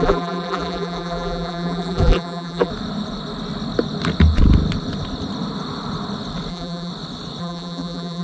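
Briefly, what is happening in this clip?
Steady high-pitched chorus of crickets outdoors.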